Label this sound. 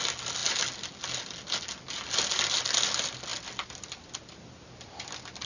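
rustling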